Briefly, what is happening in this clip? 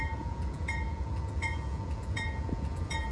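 Amtrak GE Genesis P42DC diesel locomotive standing at a station.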